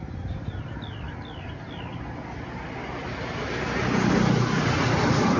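A motor vehicle passing nearby, its engine and tyre noise growing louder through the second half and peaking near the end. Early on a bird gives a quick run of four or five short, high, falling chirps.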